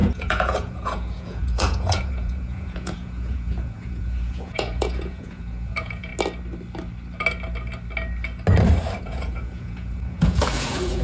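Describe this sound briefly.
Water poured into a stainless steel tumbler in a few separate pours, with sharp clinks and knocks of glass and metal between them.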